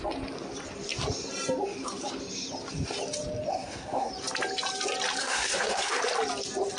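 Water from a garden hose pouring and splashing into a shallow metal pan to wash it out. The splashing grows louder about halfway through.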